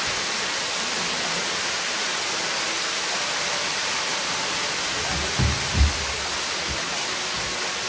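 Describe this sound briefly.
Waterfall pouring down a rock face into a pool: a steady, even rush of falling water.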